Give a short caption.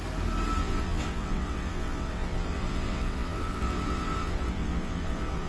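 ZF Ecomat IV 6HP504C automatic gearbox and driveline of a Scania K230UB bus, heard through an open floor hatch while the bus drives: a loud mechanical rumble with a faint gear whine.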